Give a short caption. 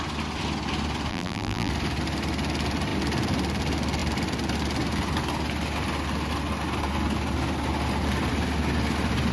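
Powerscreen Chieftain 1400 mobile screening plant running steadily: a diesel engine hum under the continuous rattle and hiss of sand and gravel pouring over the vibrating screen mesh and off the conveyor.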